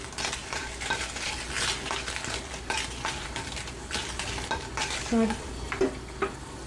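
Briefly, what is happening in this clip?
Dry red chillies sizzling in hot oil in a nonstick wok, with a spatula scraping and stirring them in quick, repeated strokes. The chillies are being fried until their skins darken slightly.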